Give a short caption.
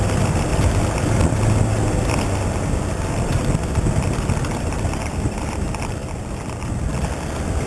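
Toyota Hilux 4x4 driving on a rough off-road track, its engine and running gear making a steady low rumble.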